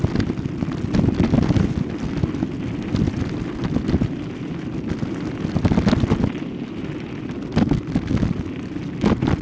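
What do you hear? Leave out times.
Loud, continuous rumble with frequent irregular knocks and jolts from a ride over a bumpy forest dirt track, with wind buffeting the microphone.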